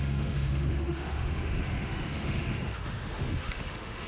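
Suzuki outboard motor running, a steady low hum that eases after about a second, with wind buffeting the microphone.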